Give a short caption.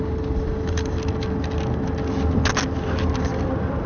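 Road vehicle noise.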